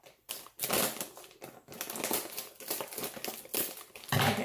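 Crinkly plastic chip bag rustling and crackling as scissors cut across its top to open it, with a louder thump about four seconds in.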